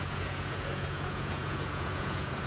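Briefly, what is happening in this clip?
Narrow-gauge train running steadily, heard from an open-sided passenger car: a steady low drone under an even rush of running noise.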